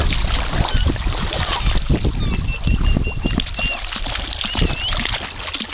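Shallow seawater splashing and sloshing as a puppy wades through it, with wind rumbling on the microphone.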